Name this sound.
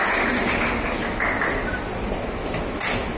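applause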